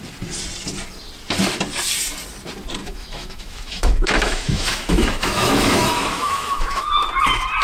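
A large pine-cladding ceiling panel being handled and lifted by hand: scattered knocks, bumps and scrapes of wood against the OSB van floor and walls. A drawn-out squeal comes in near the end.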